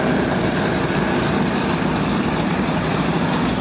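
Motorboat engine idling steadily at low speed, a low, even engine note with no change in pitch.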